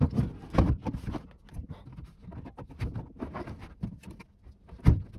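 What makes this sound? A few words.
air conditioner casing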